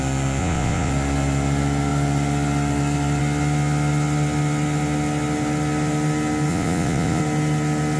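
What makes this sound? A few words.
outboard motor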